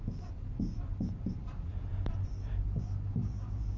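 Stylus drawing on an interactive display screen: a run of short scratchy strokes and light taps as lines and boxes are drawn, with one sharp click a little past the middle.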